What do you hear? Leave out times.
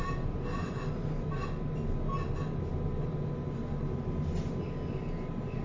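Interior of an Alstom tram running on its line: a steady low rumble of the running gear with a faint electric hum, easing off gradually as the tram slows for a stop.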